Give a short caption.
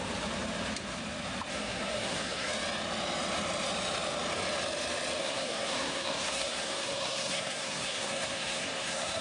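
Claas Jaguar 970 forage harvester chopping maize, its MAN V8 engine running steadily under load with a slight wavering in pitch.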